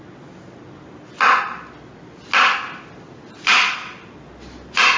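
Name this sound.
knife chopping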